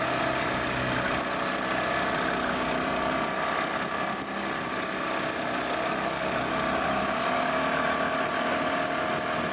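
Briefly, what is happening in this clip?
Motorboat engine running steadily under way, with wind on the microphone and water rushing and splashing.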